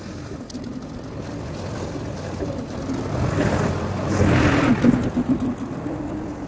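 Lawn mower running with a steady hum, growing louder and noisier for about two seconds a little past halfway through.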